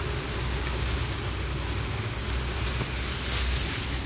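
Wind blowing across the microphone: a steady, uneven low rumble with a light hiss on top.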